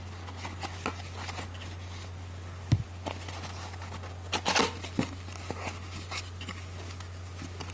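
Hands handling a yoyo and its packaging, making scattered small clicks and taps. The loudest is a quick cluster of sharp clicks about halfway through, and a faint steady low hum runs underneath.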